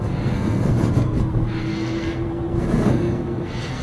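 Inside the cabin of a Dodge Challenger R/T (5.7 L HEMI V8) under way: steady low engine and road rumble. A thin steady hum sounds over it from about a second in until shortly before the end.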